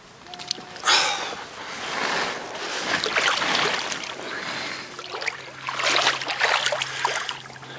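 Lake water sloshing and splashing in the shallows as a large mirror carp is lowered back in and released by hand, in irregular bursts of splashing; it cuts off suddenly near the end.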